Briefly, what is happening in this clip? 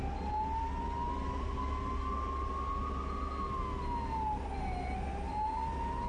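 Ambulance siren wailing in a repeating cycle.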